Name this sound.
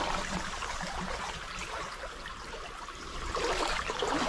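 creek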